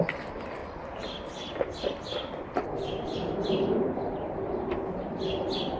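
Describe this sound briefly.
Small birds chirping repeatedly in the background, over a few sharp knocks.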